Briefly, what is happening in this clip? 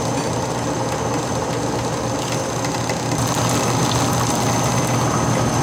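Lyson Mini Line uncapping machine running steadily, its knife drive and frame chain working as honey frames pass through and the wax cappings are cut off.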